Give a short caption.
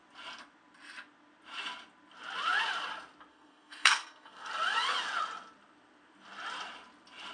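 Servo motors of an HP G1203A ORCA robot arm whirring through a series of short moves. Several longer moves carry rising and falling whines, and there are a few sharp clicks. A steady low hum runs underneath.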